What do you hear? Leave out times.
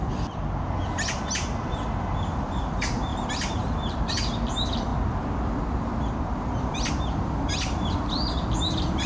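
Small birds chirping outdoors: short high calls scattered throughout.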